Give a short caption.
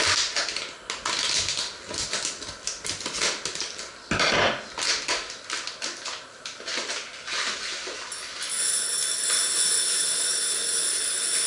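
A rapid run of small clicks and knocks.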